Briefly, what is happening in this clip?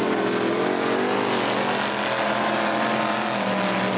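Mud-racing pickup truck's engine at full throttle, its pitch rising and falling again and again as the throttle is lifted and reapplied around the track.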